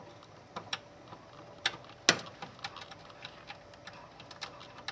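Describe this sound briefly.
Screwdriver backing out the single screw that holds a DLP television's projector lamp assembly: a run of small irregular clicks and ticks of metal on metal.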